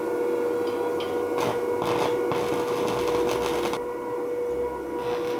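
Inverter stick welder (Suzukid iMAX60) arc welding steel tubing with a 2 mm rod: a steady crackling hiss over a constant high hum.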